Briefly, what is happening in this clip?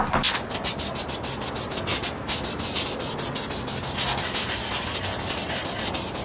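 Aerosol can of VHT engine enamel hissing as paint is sprayed onto an alloy wheel, with several short, louder bursts along the way.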